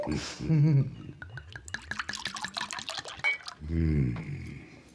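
Wine being poured from a glass bottle into a wine glass, splashing and glugging in quick irregular bursts, with a short laugh near the start.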